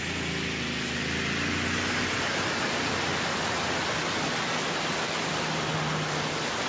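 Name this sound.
tractor engine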